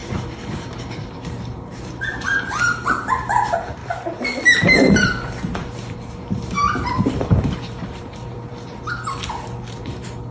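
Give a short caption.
Seven-week-old Havanese puppies yipping and whining at play: short squeaky calls that fall in pitch, coming in bouts.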